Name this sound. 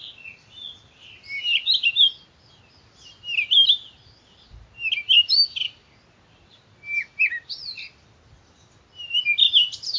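songbird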